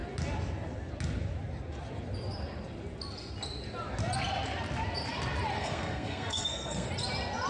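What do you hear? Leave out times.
Basketball game in a gym: the ball bouncing, players and spectators shouting, and sneakers squeaking on the hardwood.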